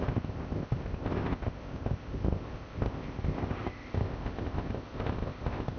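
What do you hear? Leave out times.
Heavy wind buffeting the microphone of a camera moving along a road, a loud, fluttering rush that never lets up, with road traffic underneath.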